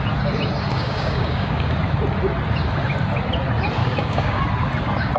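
Outdoor ambience: a steady low rumble with a few faint high chirps, and one brief sharp sound near the end.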